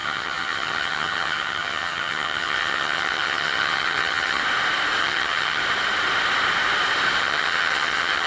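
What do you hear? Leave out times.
Yamaha Axis 90 two-stroke scooter riding along at a steady speed, its engine, road and wind noise heard from the rider's camera.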